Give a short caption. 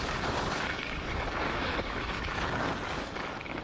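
Wind buffeting the microphone and skis hissing and scraping over groomed snow on a fast downhill run.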